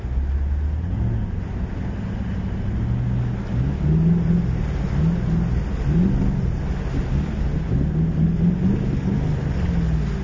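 Toyota LandCruiser 200 series V8 engine heard from inside the cabin while crawling over a rough, muddy bush track in low range. The revs repeatedly rise and fall over a steady rumble of tyre and road noise.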